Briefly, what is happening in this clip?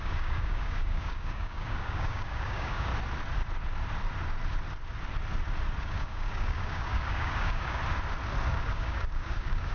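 Tractor engine idling steadily, with wind rumbling on the microphone.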